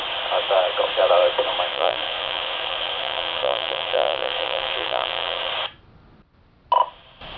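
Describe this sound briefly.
Kenwood TK-3701D PMR446 walkie-talkie's speaker playing a received analog FM transmission: a man's voice, hard to make out, under steady hiss.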